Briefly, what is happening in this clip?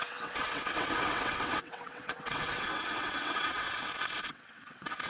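Welding on a steel engine bed.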